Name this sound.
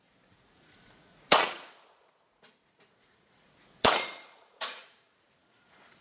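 handgun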